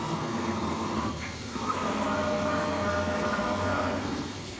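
CNC flatbed plotter running, its tool head moving over the panel over a steady machine hum. The hum dips briefly about one and a half seconds in and again near the end. Between those dips a steady whine sounds for about two seconds.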